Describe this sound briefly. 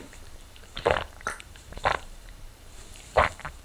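A man drinking a shot of soju: small wet mouth and swallowing sounds at intervals.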